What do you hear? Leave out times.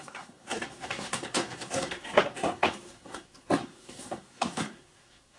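Paper and cardstock scraps rustling and clattering as they are rummaged through.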